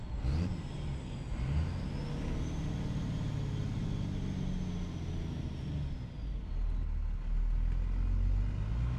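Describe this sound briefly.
1st gen Cummins 12-valve inline-six diesel running under load with an upgraded 10-blade turbine wheel in its turbo, the turbo's high whistle rising and falling with the engine revs several times.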